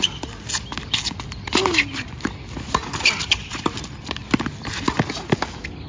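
Tennis rally on a hard court: sharp pops of the ball off strings, with one on a forehand at the start, and knocks of the ball bouncing, scattered irregularly, with footsteps of the players running between.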